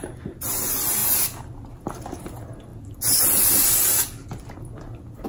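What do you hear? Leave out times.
Aerosol can of Apple Garde rain and stain repellent spraying leather in three short hissing bursts.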